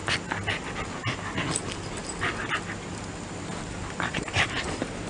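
Shiba Inu panting in short, irregular breathy bursts.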